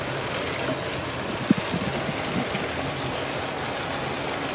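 Vegetable and tomato puree simmering and sizzling faintly in a pan over a gas flame turned up high, a steady hiss. A few soft knocks of a wooden spatula against the pan come about two seconds in, as it is stirred.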